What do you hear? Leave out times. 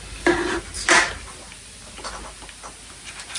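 Handling of a metal spoon and a small plastic jelly cup: a soft short sound.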